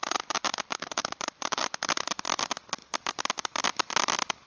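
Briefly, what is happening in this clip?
Ground fountain fireworks spraying sparks.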